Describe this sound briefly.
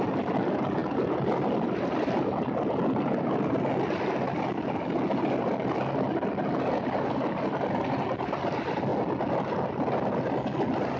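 Cessna 210's six-cylinder piston engine and propeller in steady flight, a constant low drone under a heavy rush of airflow over the wingtip microphone.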